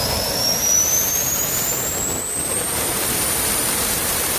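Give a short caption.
Small jet turbine from an airplane generator (a 40,000 rpm unit) running with a loud rushing exhaust and a high whine.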